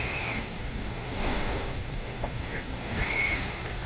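A man breathing softly through his nose close to the microphone, with a faint whistle on two of the breaths. A few light clicks come from the small metal dial assembly being handled about halfway through.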